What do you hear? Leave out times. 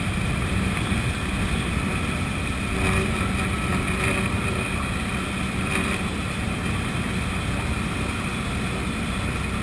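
Small sailboat under way, with steady water and wind noise and a low, even hum beneath it.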